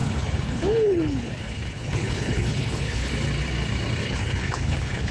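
Street traffic: a steady low rumble of motorcycles and cars passing. About half a second in, a short, loud call rises and then falls in pitch.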